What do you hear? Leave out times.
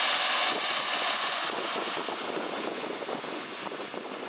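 Diesel engine of a wheeled tractor towing a beach-cleaning harrow through the sand, loud as it passes close.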